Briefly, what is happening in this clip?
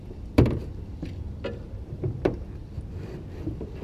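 A few sharp knocks and clicks.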